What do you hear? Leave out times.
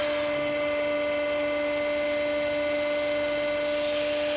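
Ship's deck winch running steadily with a motor hum, with a louder hiss surging in a few times.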